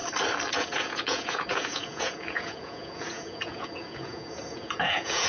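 Close-up eating sounds of a man eating rice and fish with his fingers: wet lip smacks, finger-sucking and chewing, coming quickly in the first couple of seconds and then thinning out. About five seconds in there is a louder, breathy sniff-like noise.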